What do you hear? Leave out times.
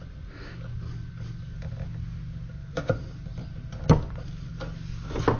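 Sharp metal knocks and clicks of a tool working on a stainless steel travel mug.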